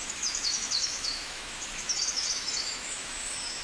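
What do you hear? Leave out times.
Small birds chirping and twittering faintly, with many quick high calls and short rapid trills that come and go in clusters, over a faint steady outdoor hiss.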